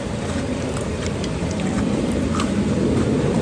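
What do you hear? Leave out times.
Steady low rumbling outdoor background noise, slowly growing louder, with a few light clicks.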